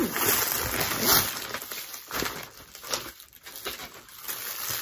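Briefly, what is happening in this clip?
Clear plastic packaging crinkling and rustling as it is handled, with frequent sharp crackles.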